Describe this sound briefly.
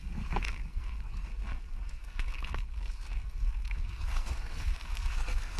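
Seawater splashing and sloshing around a camera strapped to a Boston terrier as it moves through breaking surf, with irregular sharp splashes over a constant heavy rumble of wind and water on the microphone.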